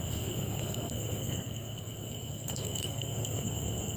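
Night-time insects chirring steadily over a low, even hum, with two sharp clicks close together about three seconds in.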